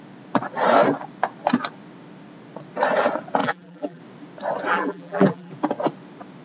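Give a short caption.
Cellophane shrink-wrap on two sealed trading-card boxes crinkling in short bursts as the boxes are handled and turned over.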